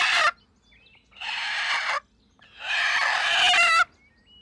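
A hen sitting on her straw nest gives three harsh, screechy calls, angry at a hand reaching in to check under her for eggs. The last call is the longest.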